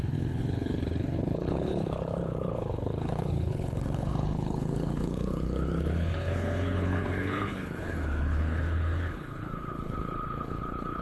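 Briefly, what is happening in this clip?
Yamaha XTZ 125's single-cylinder engine running under way, its pitch rising and falling as the bike speeds up and changes gear.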